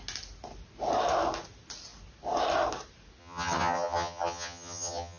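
Handling sounds on a cutting mat: two soft rustling noises, then a sharp click a little under three and a half seconds in and a few lighter clicks as a pen is picked up beside a steel ruler held on a book page.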